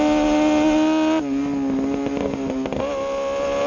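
2003 Yamaha R6 600 cc inline-four running hard at high revs through a shortened Akrapovic exhaust. About one and a half seconds in, the note dips and the exhaust pops and crackles for about a second and a half, then the engine pulls steadily again with its pitch slowly rising.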